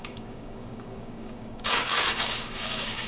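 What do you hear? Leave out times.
Cordless impact driver running in short bursts on radiator hose-clamp screws.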